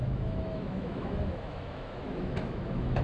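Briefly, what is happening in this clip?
Street traffic noise.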